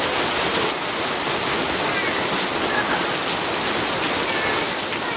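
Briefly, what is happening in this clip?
Rain falling steadily, an even hiss of many drops without let-up.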